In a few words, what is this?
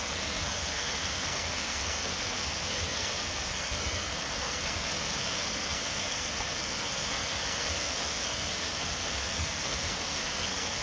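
waterfall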